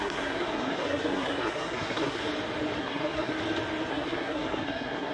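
Meitetsu red electric train running, its traction motors giving a steady whine that climbs slowly in pitch as the train gathers speed, over steady running noise.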